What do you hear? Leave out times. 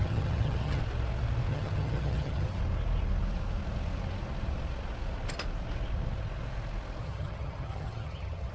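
Small bowls and wooden chopsticks knocking and clinking against an aluminium pot of raw chicken pieces as it is seasoned and stirred.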